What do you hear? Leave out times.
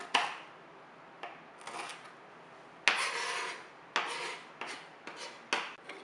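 Chef's knife chopping whole wheat crackers into small bits on a cutting board.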